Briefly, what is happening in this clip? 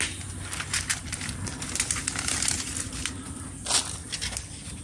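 Soft crinkling and rustling of wrapping.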